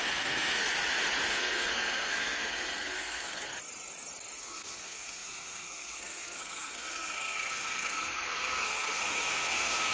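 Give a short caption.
Tokaido Shinkansen bullet trains passing at speed, a loud rushing hiss.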